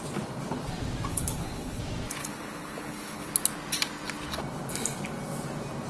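Computer mouse clicking: a few short, sharp clicks about three and a half seconds in, over near-silent room tone.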